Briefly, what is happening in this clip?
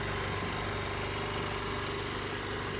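Maeda spider crane's engine running steadily at idle.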